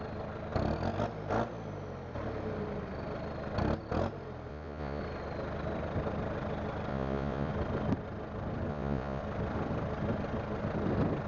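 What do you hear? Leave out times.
John Deere 5820 tractor's diesel engine heard at its exhaust stack.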